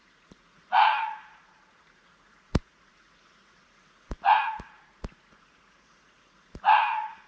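An unidentified animal's loud screeching call, heard three times a few seconds apart, each a harsh half-second screech. Sharp clicks sound between the calls.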